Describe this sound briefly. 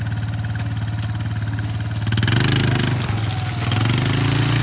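ATV engine idling steadily with a fast, even pulse.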